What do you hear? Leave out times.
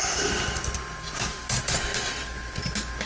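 Computer keyboard keys pressed one at a time in a few separate, spaced-out clicks, the typing of someone correcting a misspelled command in a terminal. A faint steady tone sits behind them.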